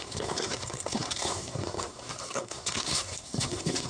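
A cardboard shipping case being opened by hand: irregular rustling, scraping and light knocks of the cardboard flaps.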